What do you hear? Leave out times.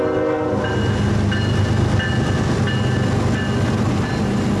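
Diesel locomotive sounding its air horn.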